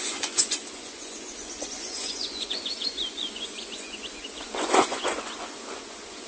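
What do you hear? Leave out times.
Longbow shots.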